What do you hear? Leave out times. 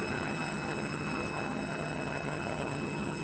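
New York City Subway Kawasaki R160B train pulling into an underground station and slowing along the platform: a steady rumble of wheels on rail with a high whine.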